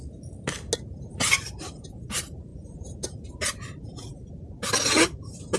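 Metal spoon scraping and clinking against steel bowls as rice flour is pushed out of one bowl into a steel pot. It makes a string of sharp clinks, about one a second, with a longer scrape about five seconds in.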